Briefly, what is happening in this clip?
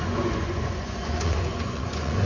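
1947 Hudson pickup's engine running as the truck pulls away at low speed, heard from inside the cab.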